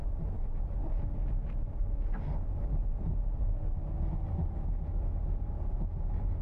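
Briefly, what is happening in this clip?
A car driving along a paved road: a steady low rumble of engine and tyres, with a faint hum of engine tones above it.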